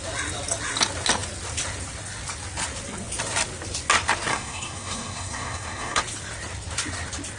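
Sharp metallic clicks and taps of bolts and parts of an auto-rickshaw starter motor being handled during disassembly. The loudest click comes about three and a half seconds in and another about five and a half seconds in, with a few lighter taps near the start.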